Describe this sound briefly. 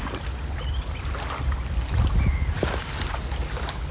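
Wind buffeting the microphone in uneven gusts, over small lake waves lapping on a pebble shore.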